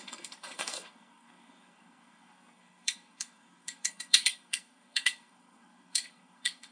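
A brief rustle, then a run of small sharp clicks and clinks with one louder knock near the middle, from a glass jar of pizza sauce and a spoon being handled on a kitchen counter. A faint low hum runs underneath.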